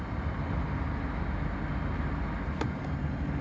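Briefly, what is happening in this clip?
Scania DC9 nine-litre five-cylinder diesel engine of a Scania K114IB coach running under way, heard inside the passenger cabin as a continuous low drone that rises and falls in pitch, mixed with road noise. Now and then there is a light rattle from the interior.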